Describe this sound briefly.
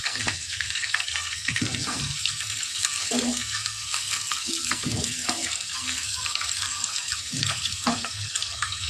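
Sliced onions frying in hot oil in an aluminium kadai: a steady sizzle, with a wooden spatula stirring and knocking against the pan now and then.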